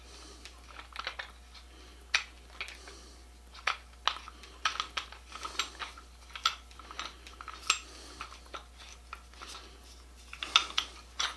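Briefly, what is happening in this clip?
Irregular metallic clicks and clinks as a crosscut saw's steel handle clevis is fitted and turned into a newly drilled wooden handle.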